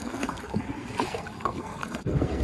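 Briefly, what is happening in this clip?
Water splashing and sloshing around a tandem sit-on-top kayak as it is paddled, with short splashes from the paddle strokes.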